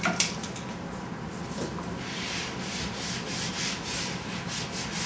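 Whiteboard eraser wiping the board: a dry rubbing hiss in rapid back-and-forth strokes from about two seconds in, after a brief scrape near the start.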